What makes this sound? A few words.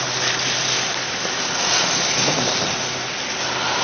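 wind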